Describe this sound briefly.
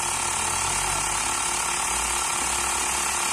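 Xiaomi Mi Portable Electric Air Compressor running steadily as it pumps air into a motorcycle tyre, the pressure still climbing slowly.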